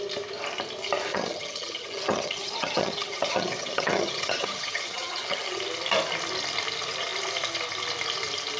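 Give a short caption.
Chopped onions and green chillies sizzling in hot oil in a pressure cooker, stirred with a wooden spatula that knocks against the pot now and then.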